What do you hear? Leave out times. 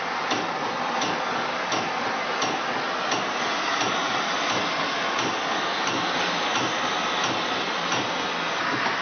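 Gas torch hissing steadily as it heats the hot end of a homemade Stirling engine.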